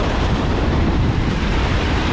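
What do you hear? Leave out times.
Small waves washing up on a sandy beach, with wind blowing across the microphone as a steady low rumble.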